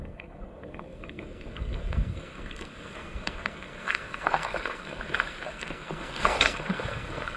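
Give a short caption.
Wind and rain noise on the microphone, with scattered knocks and clatter as a fishing rod and gaff are handled aboard a small boat.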